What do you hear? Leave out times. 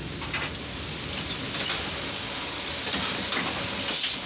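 Laundry steam presses at work.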